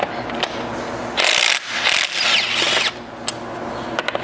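Cordless drill with a 12 mm socket running steadily to back out a factory roof-rack bolt, with short noisy bursts about one and a half and two seconds in.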